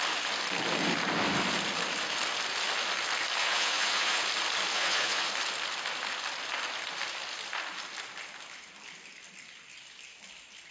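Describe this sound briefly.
Rainstorm effect.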